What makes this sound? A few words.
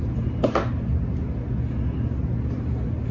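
kitchen handling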